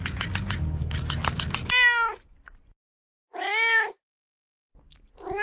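Domestic cat meowing three times, each meow rising and then falling in pitch, with short pauses between. Before the meows, a run of rapid clicks stops suddenly about one and a half seconds in.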